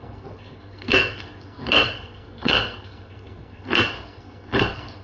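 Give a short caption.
Kitchen knife cutting vegetables on a ceramic plate.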